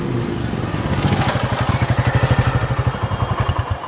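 Motorcycle engine running at low revs as the bike rolls up, its quick, even beat growing louder and then cutting off abruptly at the end.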